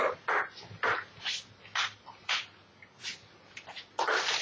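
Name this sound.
table tennis ball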